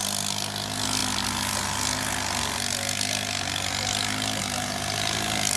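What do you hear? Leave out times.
Kubota tractor diesel engine working under load as the tractor pushes sand with its blade.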